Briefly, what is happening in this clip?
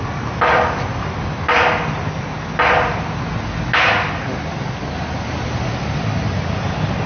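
Playground seesaw with a metal tube frame knocking as it rocks.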